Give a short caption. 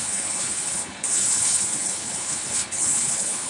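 100 W CO2 laser cutting machine running as it cuts felt.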